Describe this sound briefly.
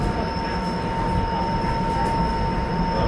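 Running noise of a Keikyu 1500-series electric train heard from inside the passenger car: a steady rumble with a thin, steady high whine.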